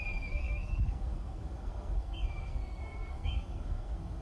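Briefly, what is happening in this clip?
A bird calling overhead.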